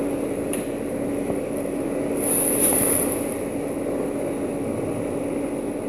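Steady low rumble with a constant hum from a Schindler 3300 machine-room-less lift in its shaft, with a sharp click near the end.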